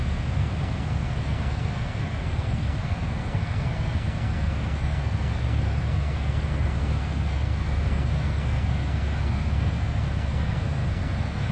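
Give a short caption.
Jet engine whine, several steady high tones over a loud rumble, heard from inside an Airbus A320 cockpit.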